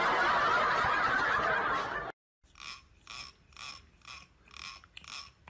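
A loud, even hiss of noise cuts off about two seconds in. Then the teeth of a comb are strummed with a fingertip six times, about twice a second, each stroke a short ratcheting rasp.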